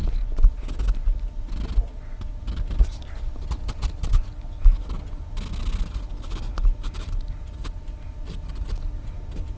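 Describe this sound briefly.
Graphite pencil scratching and shading on drawing paper in short, uneven strokes, picked up close by a microphone clipped at the drawing wrist, with frequent low rubbing knocks from the hand and wristband.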